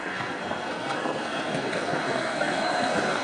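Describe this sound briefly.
Hudson-Bergen Light Rail tram passing close by, the noise of its wheels on the rails growing steadily louder as it nears.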